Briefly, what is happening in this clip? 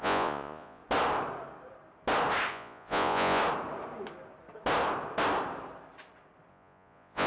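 AR-15 rifle fired semi-automatically indoors.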